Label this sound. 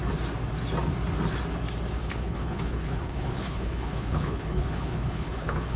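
whetstone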